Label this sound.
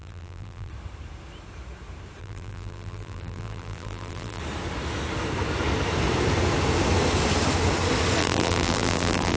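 train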